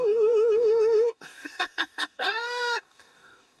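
A man's long, high whoop ('Woo!') held with a wavering vibrato, cutting off about one and a half seconds in. Then a few short clicks and a brief rising-and-falling vocal 'ooh'.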